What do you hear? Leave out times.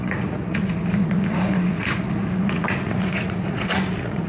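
A dog chewing and tearing at the wrapping paper of a present, with irregular bursts of paper crinkling and crackling over a steady low hum.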